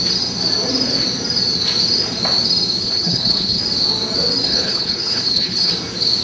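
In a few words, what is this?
cricket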